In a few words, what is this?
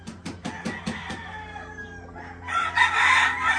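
rooster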